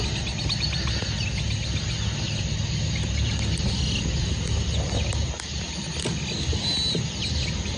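Outdoor rural ambience: a steady low rumble with faint high chirps and a few light clicks.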